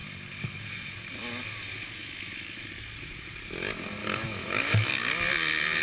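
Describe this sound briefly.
Onboard sound of a two-stroke Suzuki RM motocross bike racing: the engine revs up and drops back again and again through the corners and gear changes, with a few sharp knocks from the bike hitting bumps.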